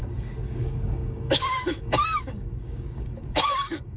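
Four short coughs in two pairs, about one and a half seconds in and again near the end, over the steady low rumble of a car driving.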